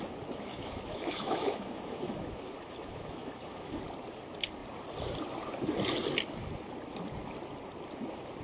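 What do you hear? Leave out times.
Fast river current rushing over a stony bed as a steady wash of water noise, with scattered sharp clicks at irregular intervals.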